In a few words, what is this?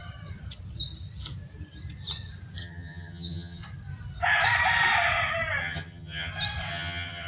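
rooster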